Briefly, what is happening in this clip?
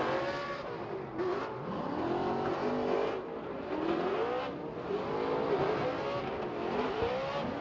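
Drift cars' engines revving hard, their pitch repeatedly sweeping up and down as the throttle is worked, over the screech and hiss of spinning tyres.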